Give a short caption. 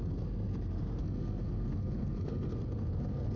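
Steady cabin noise inside an Airbus A319-111 on its descent: the low rumble of its CFM56 engines and the rush of air, with a faint steady hum over it.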